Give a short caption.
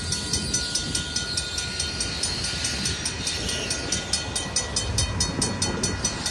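Mechanical railroad crossing bell ringing with fast, even strikes of its hammer on the gong, a ringing tone held between strikes. Low rumbles come and go underneath as a train clears the crossing and road vehicles drive over the rails.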